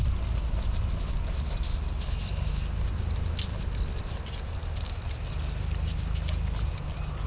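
Hooves of a Quarter Horse mare trotting on grass turf, soft muffled hoofbeats under a steady low rumble, with scattered high chirps.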